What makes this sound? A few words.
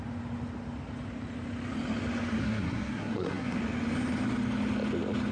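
garbage truck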